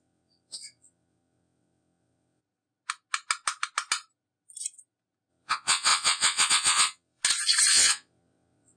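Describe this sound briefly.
Slime being squeezed and pressed by hand, giving runs of sharp, rapid pops and clicks from trapped air, several bursts of them with short pauses between.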